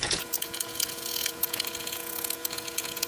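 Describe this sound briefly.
Irregular sharp clicks and creaks of plastic and rubber as the rubber corner bumpers are pried off the plastic case of a handheld oscilloscope.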